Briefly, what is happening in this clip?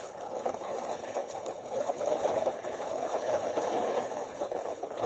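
Plastic toy police jeep pushed back and forth across a hard floor by hand.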